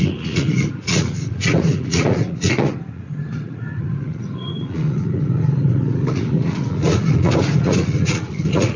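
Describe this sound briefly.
Hammer blows nailing the board panels of a counter cabinet.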